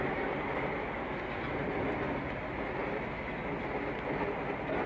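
Steady engine and road noise inside the cab of a moving truck, with a short knock about four and a half seconds in.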